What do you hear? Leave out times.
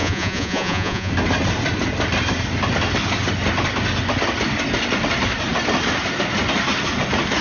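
Passenger coaches of a train rolling past at speed, wheels clattering over the rail joints.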